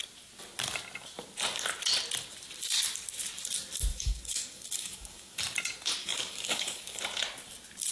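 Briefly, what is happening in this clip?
Irregular crinkling and crackling handling noises: a string of sharp clicks and short rustles at uneven intervals.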